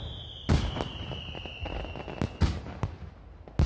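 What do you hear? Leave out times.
Fireworks display.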